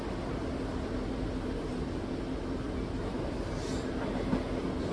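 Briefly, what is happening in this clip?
Inside a Class 150 Sprinter diesel multiple unit: the steady drone of the underfloor diesel and running gear.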